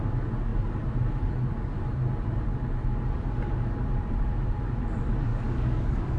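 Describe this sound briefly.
Steady low rumble of a car being driven, heard from inside the cabin: road and engine noise.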